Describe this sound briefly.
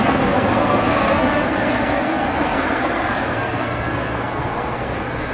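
Jet airliner engine noise, a broad rushing sound that slowly fades as the aircraft moves away.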